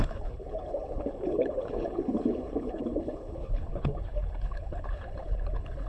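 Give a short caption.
Flowing water in a fish ladder pool, heard underwater through a GoPro's housing: a dull, steady rush with a low rumble. Scattered sharp clicks break it.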